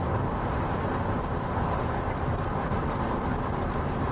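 Steady road and engine noise inside a moving vehicle's cabin while it drives down a paved road.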